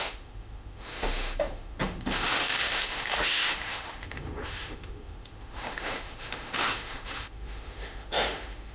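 A person sniffling and snorting into a tissue: several short, breathy bursts, loudest about two and a half to three and a half seconds in, followed by a few faint soft rustles.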